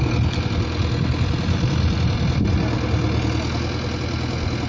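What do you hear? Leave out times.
Diesel engines of a JCB 3DX backhoe loader and a Mahindra tractor running steadily at idle while the backhoe loads soil into the tractor's trolley.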